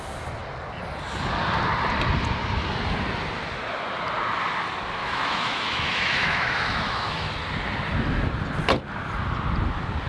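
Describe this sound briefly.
Wind buffeting the microphone: a steady rumble with slow swells of rushing noise.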